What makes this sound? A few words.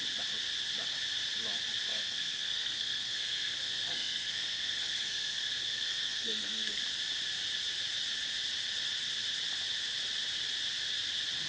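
insects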